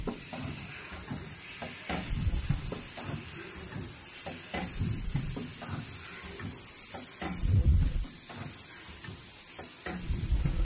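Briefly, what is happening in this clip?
Automatic KN95 mask production line running: a steady hiss of compressed air with irregular knocks and clatter from its stations.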